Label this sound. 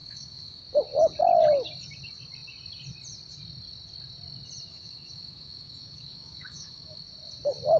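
dove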